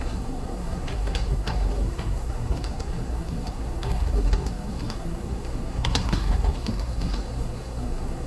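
Computer keyboard being typed on: irregular short runs of keystrokes, with a busier flurry about six seconds in, over a low steady hum.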